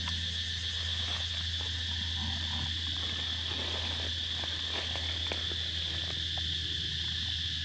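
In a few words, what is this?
insects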